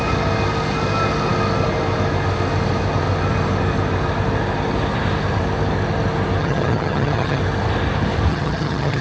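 Heavy construction machinery engines running steadily, a low, even drone with a constant hum.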